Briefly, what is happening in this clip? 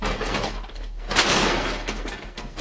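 Scraping and rustling noises.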